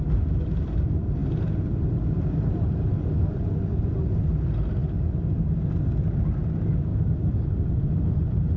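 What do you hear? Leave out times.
Steady loud roar of a Boeing 747's jet engines at takeoff thrust, mixed with runway rumble, heard from inside the cabin during the takeoff roll.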